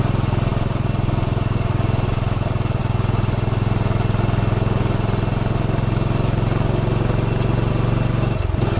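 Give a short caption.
Royal Enfield Bullet 500's single-cylinder four-stroke engine running steadily while the motorcycle is ridden along.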